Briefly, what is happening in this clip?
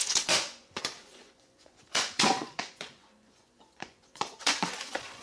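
A plastic water bottle clattering on a concrete floor: a string of sharp knocks and rattles.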